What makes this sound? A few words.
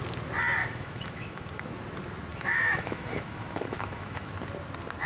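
crow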